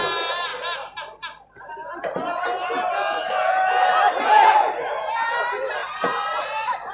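Several people talking and laughing together close to the microphone, voices overlapping.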